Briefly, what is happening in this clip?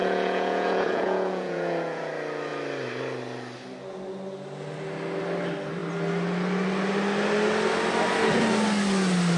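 Ford Focus ST hill-climb race car's engine revving hard, its pitch climbing under acceleration and dropping again several times as it lifts and shifts for the bends, over a few passes as it approaches and goes by, with tyre hiss from the wet road.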